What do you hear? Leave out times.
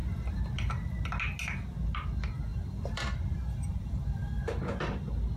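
Wooden spoon clicking and tapping against a cup and a non-stick pan as thick tomato ketchup is scraped out of the cup into the pan: scattered short knocks, a few close pairs, over a steady low hum.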